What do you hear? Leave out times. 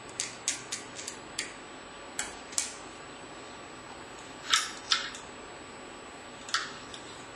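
Plastic toy spoons clicking and tapping against small plastic cups and a strand of beads during pretend play.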